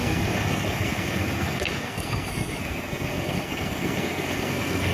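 Steady low mechanical hum, with one sharp click about two seconds in.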